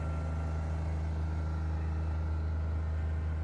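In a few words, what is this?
mower engine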